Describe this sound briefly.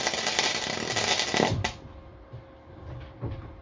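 Flux-core wire-feed welding arc crackling.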